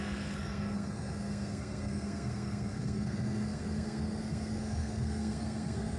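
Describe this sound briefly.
Airliner engines heard from inside the cabin over the wing: a steady hum with a constant low tone as the plane lines up on the runway.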